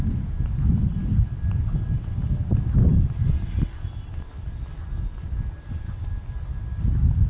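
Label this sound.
footsteps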